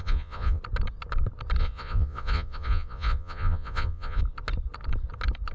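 A trail runner's footsteps on a mountain path: quick, even steps, several a second, over a low rumble of the moving microphone.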